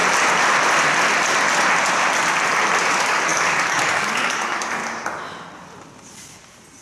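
Audience applauding in welcome, steady at first, then dying away about four and a half to five and a half seconds in.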